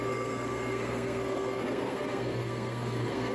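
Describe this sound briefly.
Kirby Heritage upright vacuum cleaner running steadily as it is pushed over a rug: a continuous motor whine over a rushing of air, with a deeper hum that comes and goes several times.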